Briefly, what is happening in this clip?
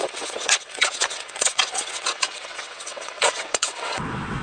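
Irregular metallic clicks and clanks of a large ratchet-head wrench and socket working the cylinder head bolts of a Cat 3126B/C7 diesel through the final 90-degree turn of the torque-turn tightening. Late on, a few sharper knocks and one ringing metal clang.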